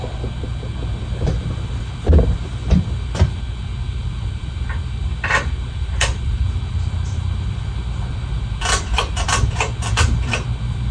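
52-inch Hunter Original ceiling fan with a PSC motor, running in five-blade form with a steady low hum. A sharp knock sounds about two seconds in, followed by two lighter ones, and a quick run of about eight clicks comes near the end.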